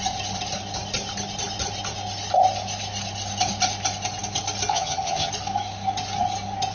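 Metal wire whisk beating an egg and milk mixture in a glass bowl: a quick, uneven run of light clicks and taps as the wires hit the glass, with one louder knock about two seconds in. A faint steady hum sits underneath.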